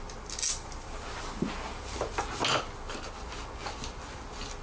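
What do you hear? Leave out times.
Small metal assembly bolts clicking and clinking as they are handled during furniture assembly.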